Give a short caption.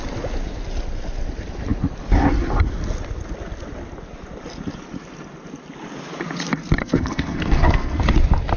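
Wind buffeting the microphone of a body-worn camera over waves washing against sea rocks.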